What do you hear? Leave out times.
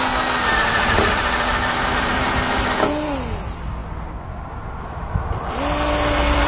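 Corded electric drill boring holes through the rubber sidewall of a tyre, its motor running under load with its pitch sagging slightly through each run.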